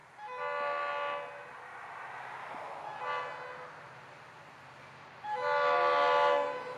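Diesel freight locomotive's multi-chime air horn sounding a long blast, a short blast and a long blast, the pattern used as a train nears a road crossing. The approaching train rumbles underneath.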